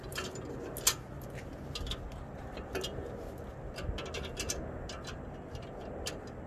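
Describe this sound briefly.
Scattered light metallic clicks and taps as a hand tool and the steel clamp hardware of a catalytic converter anti-theft clamp are handled.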